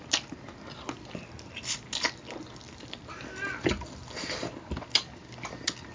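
Chewing, sucking and lip-smacking on adobo-braised chicken feet eaten by hand, a string of irregular wet smacks and sharp little clicks.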